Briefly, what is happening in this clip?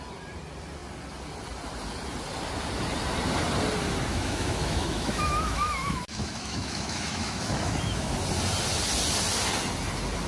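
Cars wading through a flooded ford: water surging and splashing around the wheels and bodywork, with the engines running underneath.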